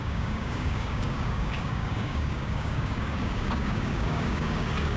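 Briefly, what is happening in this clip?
Steady street traffic with a low rumble.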